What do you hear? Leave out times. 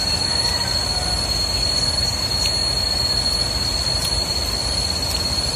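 Steady low outdoor rumble with a constant high-pitched tone running through it, unchanging throughout.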